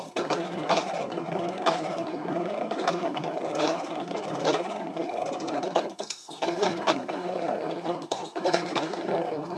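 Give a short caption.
Brother ScanNCut CM350 cutting machine running a cut: its motors drive the blade carriage and mat with a steady whir and light ticking.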